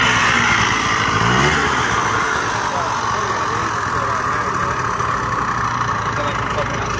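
Small Piaggio Zip scooter engine revving as it rides around, its pitch rising near the start and again about a second in, then running more steadily and a little quieter.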